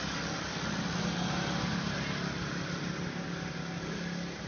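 Go-kart's small single-cylinder gasoline engine running steadily at speed around the track, a steady buzzing drone that drops a little in level near the end as the kart pulls away.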